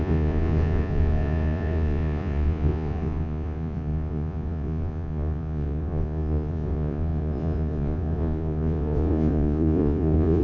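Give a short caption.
Interior running sound of a Yokohama Blue Line 3000R subway car: steady rumble of the wheels on the rails, with the high whine of its Mitsubishi IGBT-VVVF traction inverter and motors.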